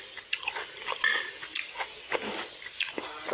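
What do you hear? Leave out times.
Metal fork and spoon clinking and scraping against a plate as rice and fried chicken are gathered up, with chewing. There are many irregular sharp clicks.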